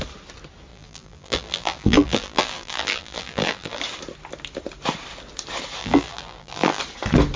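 Packaging being torn open and unwrapped by hand: irregular crinkling and tearing with scattered sharper clicks, starting about a second in.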